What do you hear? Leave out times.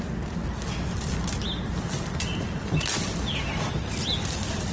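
Extension cord being pulled in and coiled by hand, its length dragging and rustling over gravel.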